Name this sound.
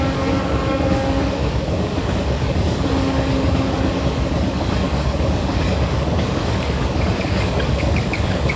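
train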